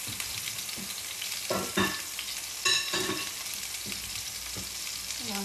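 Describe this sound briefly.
Turkey meatballs sizzling in olive oil in a stainless-steel skillet: a steady frying hiss. Metal tongs clink against the pan now and then as the meatballs are placed and moved.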